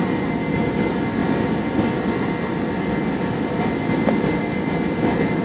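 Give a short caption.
Steady cabin noise inside a Boeing 747 climbing after takeoff: the jet engines and rushing air make an even noise with a few steady tones running through it.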